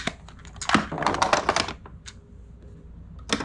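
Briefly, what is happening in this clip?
Plastic cassette tapes and their cases clicking and rattling as they are handled and one tape is taken out of its case. The sound is a string of sharp clicks.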